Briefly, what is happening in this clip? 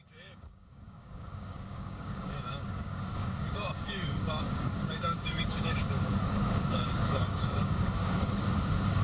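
Steady low rumble of tyres and engine heard inside a car's cabin at motorway speed.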